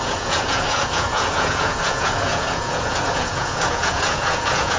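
Soy milk pouring from a plastic hose into a large metal cauldron: a steady hissing, splashing rush of liquid with scattered small clicks.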